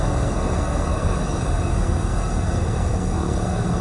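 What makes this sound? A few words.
fishing reel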